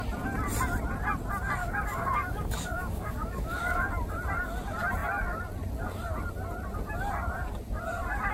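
A flock of birds calling without pause, faint, with many short overlapping calls, over a low steady rumble.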